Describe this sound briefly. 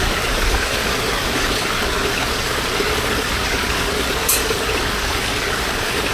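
Steady, even background noise like running or trickling water.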